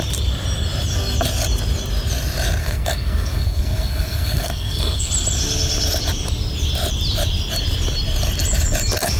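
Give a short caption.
Fixed-blade knife shaving thin curls down a split wooden stick in repeated short scraping strokes, making a feather stick, with birds singing in the background.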